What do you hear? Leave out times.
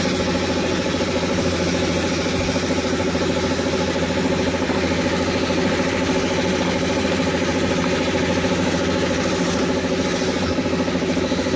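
Paint spray gun hissing continuously as it coats a stack of brake pads black, over the steady hum of the machine feeding it, most likely an air compressor.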